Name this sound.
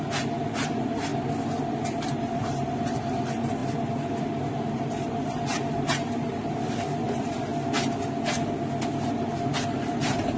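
machine hum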